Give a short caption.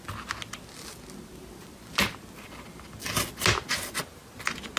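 Two-colour iceberg slime, its dried crust cracking as fingers press into it and pull pieces out of a plastic compartment box.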